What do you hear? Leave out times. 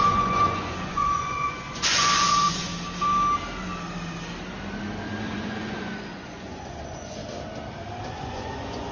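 A CNG Peterbilt 520 front-loader garbage truck's reversing alarm beeping over its engine.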